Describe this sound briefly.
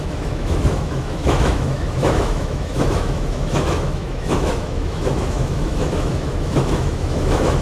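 Running sound inside the Kanbara Railway electric railcar Moha 31 under way: a steady low hum and rumble.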